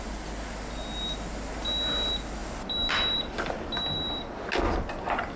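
Cuisinart waffle maker beeping its ready signal: four short, high, steady beeps about a second apart. Then come clacks and a loud knock as its hinged lid is opened and handled.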